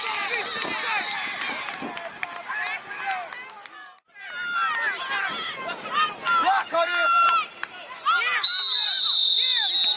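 Spectators and coaches shouting over each other on a football sideline, with a referee's whistle blowing briefly near the end. The sound drops out for a moment a little before the middle.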